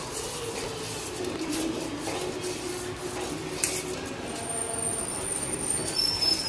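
A steel pot of thick masala oats simmering on a gas stove: a steady hiss with a low wavering hum, and a couple of sharp clinks, about three and a half seconds in and again near the end.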